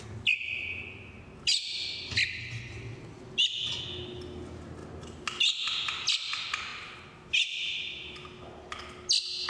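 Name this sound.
blackbird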